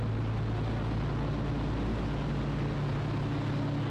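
Light-rail train standing at a station platform with its doors open, giving a loud, steady low hum over a rumbling background.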